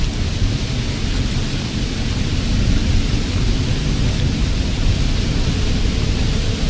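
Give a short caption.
Steady hiss with a faint low hum underneath.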